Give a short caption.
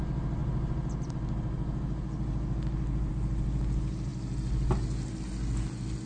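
An engine running steadily while water rushes from a hose into a plastic sprayer tank as it fills.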